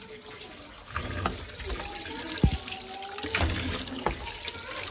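Tap water running into a stainless steel kitchen sink as potatoes are rubbed clean by hand under the stream, with a few sharp knocks as they bump the sink.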